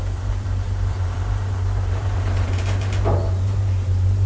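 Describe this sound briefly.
Kristianstad Hiss & El hydraulic elevator running as the car travels between floors.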